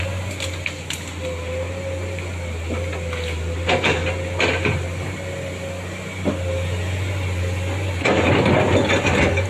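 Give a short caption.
Komatsu hydraulic excavator's diesel engine running with a steady low hum and a steady whine.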